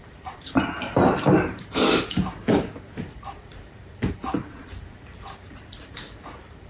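Drinking water from a glass: a few gulps and a loud breath out, then the glass is set down on the table with a knock. After that come soft, scattered small clicks of fingers working food on a plate.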